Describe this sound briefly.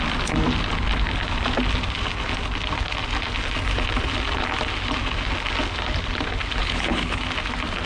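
Mountain bike rolling along a forest trail: tyre noise over dirt with many small clicks and rattles from the bike.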